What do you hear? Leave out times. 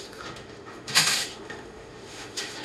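Tabletop kettle popcorn machine running with a steady hum, the last kernels popping in scattered light pops and clinks as popping finishes.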